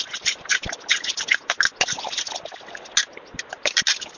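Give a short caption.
Steel pot of candle wax heating on a gas stove: irregular crackles and scratchy clicks as the wax melts.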